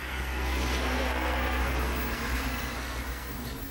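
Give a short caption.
A vehicle going past.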